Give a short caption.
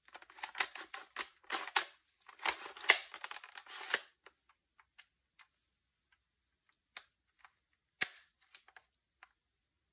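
Handling noise from a plastic Bug-A-Salt salt gun turned over in gloved hands.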